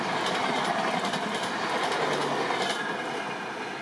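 LHB passenger coaches of the Shatabdi Express passing at speed, their wheels clattering over rail joints in a fast series of clicks. About three seconds in the last coach goes by, and the rush eases off as the train moves away.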